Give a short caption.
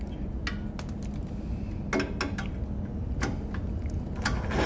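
Cordless impact tool hammering on a lower radiator support bolt through a socket extension, running in several short bursts with pauses between, the bolt being loosened for removal.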